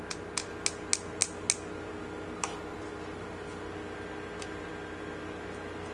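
A metal spoon tapped six times in quick succession, about four light taps a second, to shake topping granules off over a candied apple, then one more tap about a second later, over a steady background hum.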